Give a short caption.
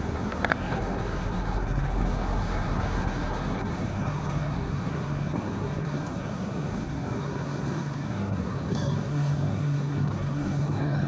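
A steady low mechanical hum under a constant rushing noise.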